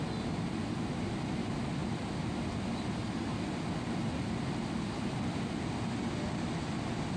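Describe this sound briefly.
Steady low rumble of engine and air noise inside the cabin of a Boeing 777-300ER, heard from an economy seat.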